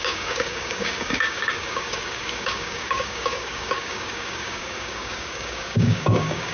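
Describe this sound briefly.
Shredded chicken sizzling steadily in a hot sauté pan as thick chipotle sauce is poured over it, with a run of sharp clicks and taps as a spatula scrapes sauce out of a plastic blender jar.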